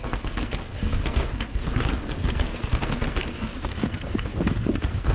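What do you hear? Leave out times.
Mountain bike riding down a rocky trail: wind buffets the action camera's microphone with a steady low rumble, while the tyres and bike clatter and knock over stones.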